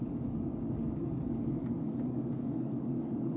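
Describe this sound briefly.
Steady in-flight cabin noise of a Boeing 737-800, heard inside the cabin: an even low rumble from its CFM56-7B turbofan engines and the airflow over the fuselage, with no change in pitch or level.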